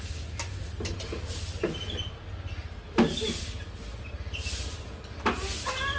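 Steel spoons and bowls clinking a few times as food is served and eaten, over a steady low rumble.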